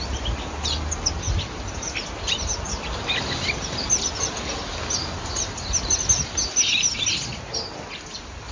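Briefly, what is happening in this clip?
Small aviary birds, a mix of finches and softbills, chirping and calling: many short high chirps from several birds, bunched in busy spells, over a low rumble.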